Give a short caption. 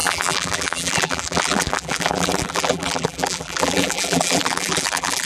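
Continuous crackling and rustling from a handheld phone carried on a walk: handling noise on the microphone, mixed with steps.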